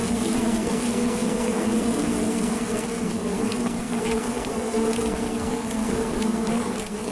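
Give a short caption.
Honeybees buzzing in large numbers around an opened top bar hive with a colony of tens of thousands: a steady drone of several overlapping pitches that shift in and out.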